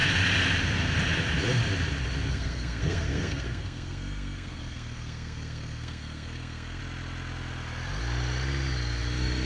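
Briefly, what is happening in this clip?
Suzuki GSX-R1000 inline-four engine accelerating through the gears.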